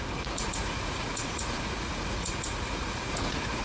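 Computer mouse button clicked in quick pairs, about four times in a row, paging through a document; faint clicks over quiet room hiss.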